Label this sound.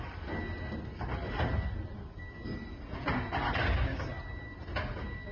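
metal clanks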